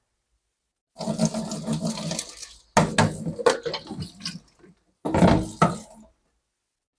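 Kitchen tap water splashing into a sink as a plastic colander is rinsed under it, in three bursts with dead silence between them and a few sharp knocks of the colander against the sink.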